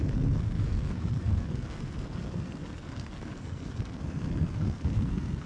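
Rolling thunder from a returning thunderstorm: a long, low rumble that swells about half a second in and again near the end.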